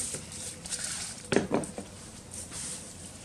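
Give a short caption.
Plastic-gloved hands rubbing oil and a dry spice rub into a raw whole chicken: steady rustling and squishing of the gloves on the wet skin.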